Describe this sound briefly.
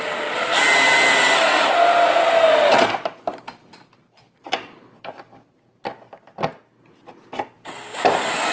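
Cordless drill driving the mounting screws that fasten a fog light into a plastic front bumper.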